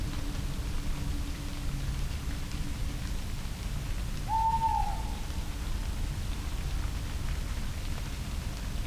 Unnamed Road, Malton, UK - tawny owl calls ...
tawny owl calls ... SASS on tripod ... bird calls ... little owl ... back ground noise ... rustling leaves ... taken from extended recording ...